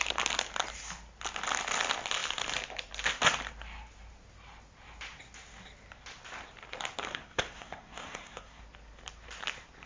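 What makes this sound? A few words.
rustling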